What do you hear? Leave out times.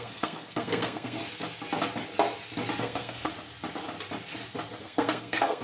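Metal spatula scraping and knocking against a metal kadai in repeated irregular strokes as mixed vegetables in masala are stirred and sautéed.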